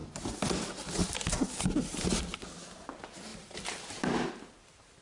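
Cardboard box and molded pulp packing being handled on a wooden table: irregular scraping, rustling and light knocks, with one sharp knock about four seconds in.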